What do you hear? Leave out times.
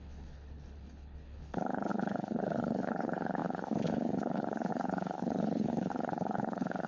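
Domestic tabby cat purring loudly and continuously, close to the microphone, swelling and dipping with each breath.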